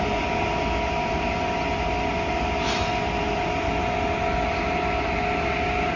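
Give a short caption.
Metrô-DF Série 1000 electric multiple unit standing at the platform, its onboard electrical and air equipment giving a steady whine.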